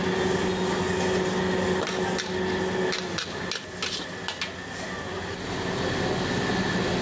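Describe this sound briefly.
Metal spatula clanking and scraping against a wok during stir-frying.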